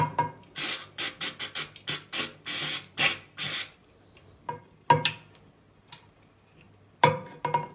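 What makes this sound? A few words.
aerosol spray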